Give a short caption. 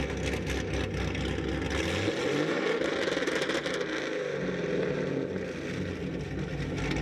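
A car engine idling with an even, pulsing beat.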